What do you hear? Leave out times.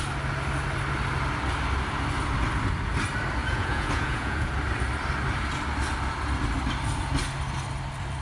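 Redhen diesel railcar set passing close by: a steady low engine and running rumble, with the wheels clicking now and then over the rail joints.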